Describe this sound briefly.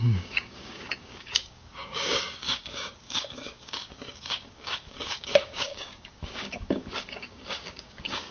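A person eating pho noodle soup: chewing and mouth noises throughout.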